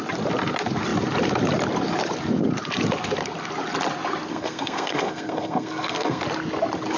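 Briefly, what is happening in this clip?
Wind buffeting the microphone and water slapping against the hull of a small open fishing boat, with scattered knocks and clatter as a fisherman hauls a rope in over the side by hand. A faint steady hum comes and goes in the background.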